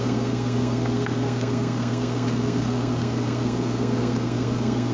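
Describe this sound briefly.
Steady low machine hum over a faint hiss.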